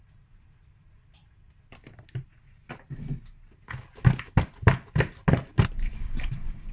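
Hands tossing oiled, spice-rubbed raw chicken drumsticks in a plastic bowl: wet squelching and slapping, with a quick run of sharp slaps about three and a half to five and a half seconds in.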